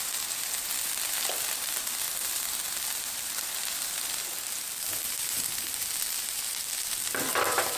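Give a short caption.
Chicken pieces and bacon-wrapped sausages sizzling steadily on the non-stick grill plate of a Silvercrest PD-8919 raclette grill. Now and then kitchen tongs clack and scrape on the plate as pieces are lifted off.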